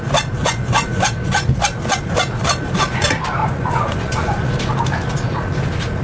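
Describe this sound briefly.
A cleaver rapidly slicing a tomato into thin strips on a cutting board.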